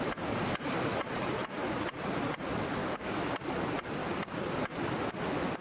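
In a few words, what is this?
knife chopping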